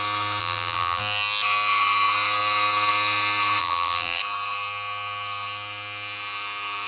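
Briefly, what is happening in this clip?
Hand-held electric rug carving clipper buzzing steadily as it trims and sculpts the tufted yarn pile.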